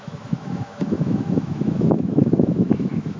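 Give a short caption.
Wooden beehive frames being lowered into the hive box and pushed together by a gloved hand: irregular soft knocks and wood-on-wood scraping.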